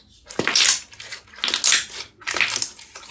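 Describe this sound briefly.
Green glitter slime being stretched, folded and squeezed by hand.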